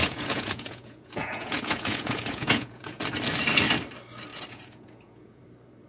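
Thin plastic bag crinkling and rustling as it is handled, with small clicks, for about four seconds before it dies away.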